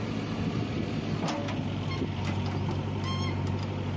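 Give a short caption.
A vehicle engine running steadily at idle, a low even hum, with a few sharp clicks or knocks over it.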